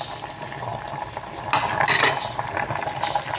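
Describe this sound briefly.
Vegetable stew bubbling at a rolling boil in an aluminium pot. A metal ladle clinks and scrapes against the pot now and then as it is stirred.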